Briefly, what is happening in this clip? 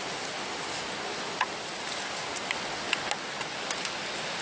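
Steady outdoor hiss beside the pond.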